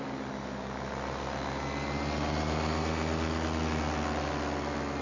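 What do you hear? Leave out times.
Paramotor's engine and propeller running in flight.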